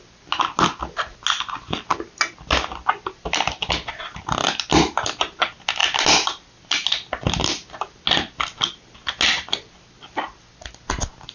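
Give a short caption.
LEGO bricks, plates and tiles being handled and pressed together by hand: a quick, irregular run of small plastic clicks and snaps.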